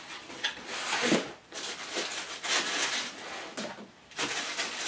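Cardboard box being opened and its foam packing insert pulled out: cardboard and foam rubbing and scraping in several short rustling bouts, with a few light knocks.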